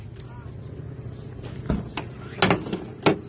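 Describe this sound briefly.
Wheelchair tie-down straps and hooks being unfastened from the van's floor anchors.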